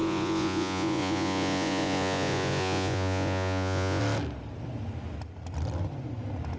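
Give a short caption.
Super Stock 4x4 pulling truck engine running hard at high revs.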